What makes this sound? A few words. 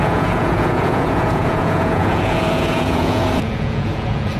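factory machinery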